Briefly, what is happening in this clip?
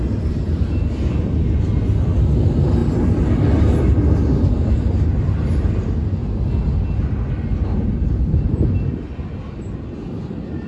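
A train rolling past with a steady rumble of wheels on rail.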